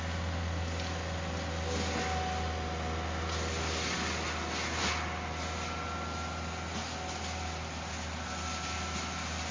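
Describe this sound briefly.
CAT 299D3 compact track loader's diesel engine running steadily under load while its CIMAF mulcher head grinds brush, with repeated surges of shredding noise.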